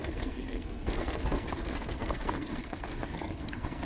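Mountain bike rolling fast down a rough dirt trail: a steady rumble of tyres and wind with dense, irregular rattling and clatter from the bike over bumps.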